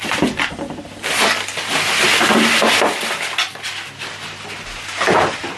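Handling noise from lifting a small rear loudspeaker out of polystyrene foam packaging: rustling and scraping with scattered knocks, and one louder knock near the end as it is set down on the table.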